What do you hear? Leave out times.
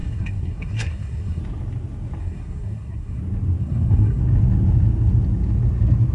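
Car driving, heard from inside the cabin.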